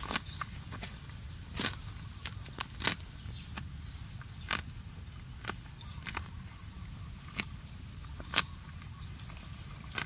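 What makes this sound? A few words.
cow grazing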